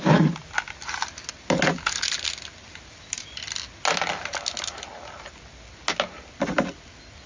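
Handling noise: a string of irregular knocks, clicks and rubbing sounds with short quiet gaps between them.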